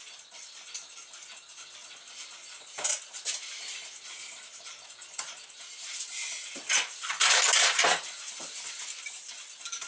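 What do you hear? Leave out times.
Brass parts of a Gustav Becker longcase clock movement handled during disassembly: scattered metallic clicks and clinks as pieces are taken off and set down.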